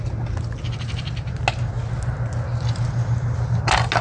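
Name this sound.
knocks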